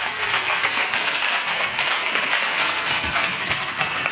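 Applause from a small group, dense steady clapping with no set rhythm.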